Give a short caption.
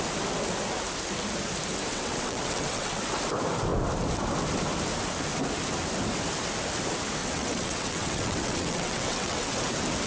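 Thunderstorm ambience: a steady hiss of rain with about five rolls of thunder.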